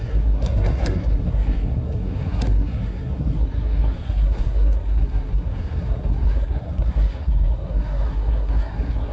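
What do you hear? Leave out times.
Wind buffeting the camera microphone of a moving bicycle, a constant low rumble.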